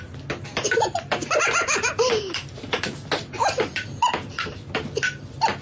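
Hearty laughter, loudest about one and a half seconds in, over a run of sharp clicks from a ping-pong ball bouncing off the table and paddle.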